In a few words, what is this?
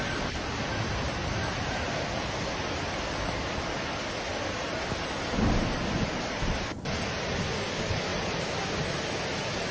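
thunderstorm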